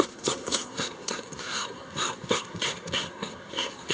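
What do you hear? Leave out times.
Chef's knife finely chopping a bunch of shiso leaves on a wooden cutting board: a short rustle and scrape of leaves being handled.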